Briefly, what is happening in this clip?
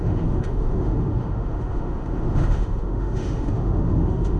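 Steady road and engine rumble heard from inside a car's cabin while driving at expressway speed.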